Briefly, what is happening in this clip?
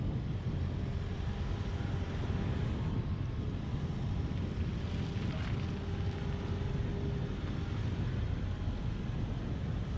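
Diesel engine of a Volvo EWR150E wheeled excavator running steadily under working load, with a faint steady whine over the low drone.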